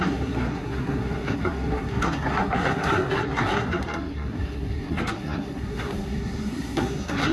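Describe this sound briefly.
An excavator loading a dump truck: a steady diesel engine drone.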